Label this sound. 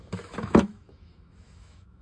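water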